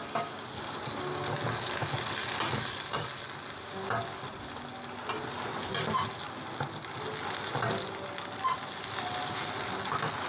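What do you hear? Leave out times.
Chopped garlic frying in rendered chicken fat in a stainless steel pan with a steady sizzle.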